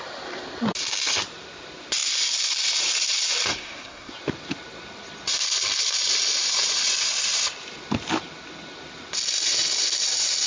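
Stick (arc) welding on a steel LPG tank, the arc crackling and sizzling in four runs: a short one about a second in, then three of about one and a half to two seconds. Short clicks fall in the gaps between the runs.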